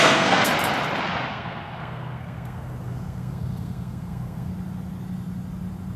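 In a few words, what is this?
rifle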